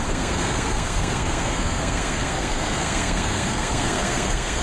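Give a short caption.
Ocean surf surging over a rock ledge and pouring into a tidal pool: a continuous heavy rush of churning water with wind buffeting the microphone.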